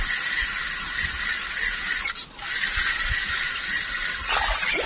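Steady, high insect drone, broken off briefly about two and a half seconds in, with a few short squeaky sounds near the end.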